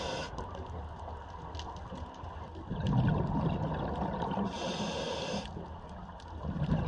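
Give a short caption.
Underwater camera audio of scuba diving.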